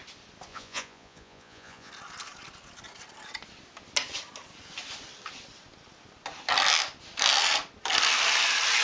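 Knitting-machine carriage sliding across the metal needle bed as a row is knitted, making a rasping rush. A few sharp clicks come first; the sound is loudest in three strokes in the second half, the last about a second and a half long.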